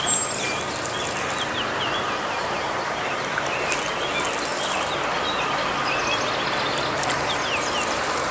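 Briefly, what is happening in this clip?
Birds chirping and trilling, with many short calls and rapid trills scattered over a steady background hiss of outdoor air and water.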